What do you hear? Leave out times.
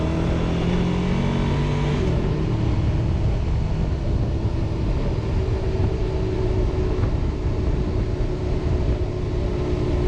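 Honda VFR800's V4 engine pulling up through the gears.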